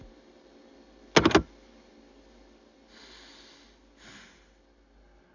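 A corded telephone handset clacks down onto its cradle about a second in, a quick rattle of three hits. Then a man lets out two heavy breaths, a sigh.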